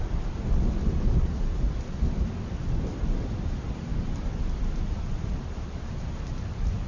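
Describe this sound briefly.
Steady rain with thunder rumbling.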